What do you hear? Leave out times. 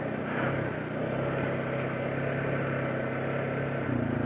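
ATV engine running as the machine rides along a rough trail.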